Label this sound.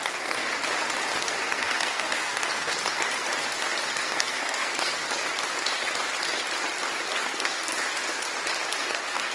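applause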